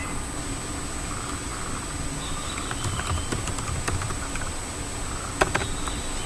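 Short, high animal calls with gliding pitch, coming a few seconds apart, and several sharp clicks near the end.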